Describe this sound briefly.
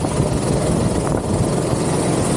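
Go-kart engine running continuously at speed, a steady buzzing drone with a rough rasp over it.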